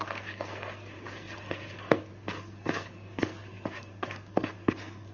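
Almond-flour tart dough being worked in a mixing bowl: irregular soft knocks and squishes, about a dozen, over a low steady hum.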